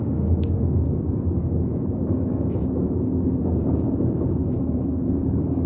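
A steady low hum with a few faint small clicks scattered through it.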